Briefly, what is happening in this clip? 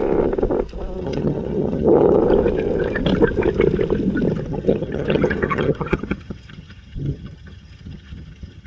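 Muffled underwater noise picked up through a diver's camera housing: water swishing and bumping against it, with dull knocks.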